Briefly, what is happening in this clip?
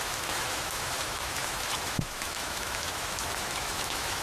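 Steady rain falling.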